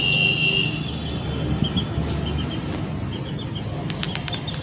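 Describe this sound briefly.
Young chicks peeping.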